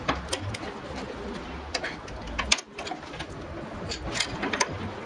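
Scattered light clicks and taps of thin aluminium rods and tools being handled on a wooden workbench and bench vice, the sharpest about two and a half seconds in.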